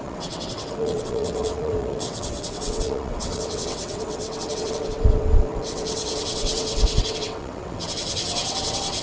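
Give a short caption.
Felt tip of a highlighter marker scratching across paper in back-and-forth colouring strokes.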